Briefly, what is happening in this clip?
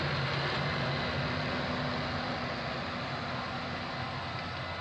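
Versatile 260 tractor's Cummins diesel engine running steadily under load as it pulls a six-row corn planter through the field.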